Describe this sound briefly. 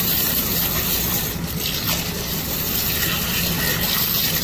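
A jet of water from a hose spraying onto a freshly dug peanut plant, rinsing mud off the pods and roots.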